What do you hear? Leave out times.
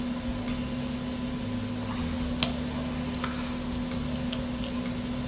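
A steady low electrical hum with a few faint, scattered clicks and ticks from fingers handling a small plastic-backed circuit board and its double-sided tape.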